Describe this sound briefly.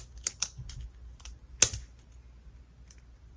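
Zebra Sarasa Clip retractable gel pens being handled: irregular sharp clicks and taps as pens are clicked, picked up and set down, with a few louder clicks standing out.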